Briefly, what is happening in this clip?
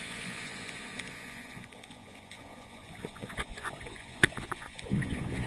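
Scuba diver breathing through a regulator, heard underwater.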